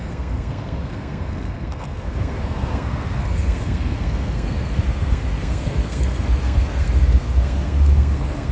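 Low rumble of city road traffic that builds up about a third of the way in and stays loud, with a few faint ticks.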